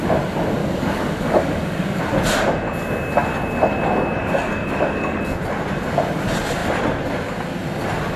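Automated lumber stacking and unstacking line running: a steady machine hum with frequent knocks and clatter of boards on the conveyors and gantry. A thin steady whine sounds for a few seconds near the middle, and two short hisses come about two and a half and six and a half seconds in.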